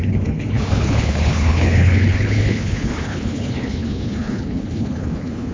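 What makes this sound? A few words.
wind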